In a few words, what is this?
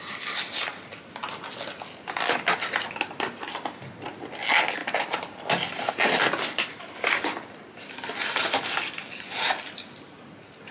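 food wrapper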